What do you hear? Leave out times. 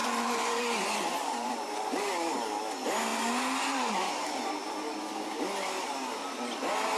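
Propane-powered forklift engine running.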